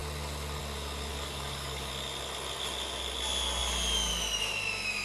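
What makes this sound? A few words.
turbine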